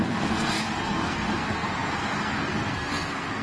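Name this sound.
truck engine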